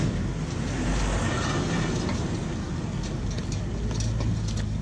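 Steady street-traffic rumble, with short wet slaps and clicks as a hand mixes thick urad dal batter in a steel bowl.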